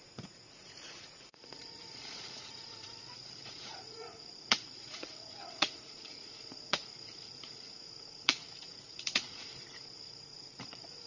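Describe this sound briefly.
Insects chirring steadily and high-pitched in forest.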